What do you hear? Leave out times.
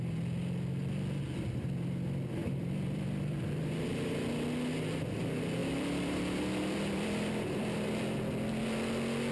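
Hobby stock race car's engine at racing speed, heard from inside the car's cockpit, its pitch rising and falling as the driver gets on and off the throttle.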